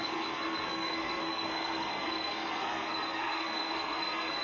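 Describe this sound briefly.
Aeroplane engines running at takeoff power: a loud, steady rush of noise with a steady high whine.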